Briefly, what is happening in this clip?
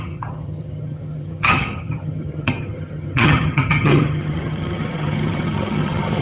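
A rolling pin knocking against the mat and wooden table while it rolls out and presses a sheet of dough, about a dozen sharp knocks at uneven intervals.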